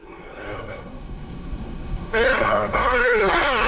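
A high, whining cry, three times: a long call rising slowly in pitch, a short rising one, then the loudest, falling steeply in pitch near the end.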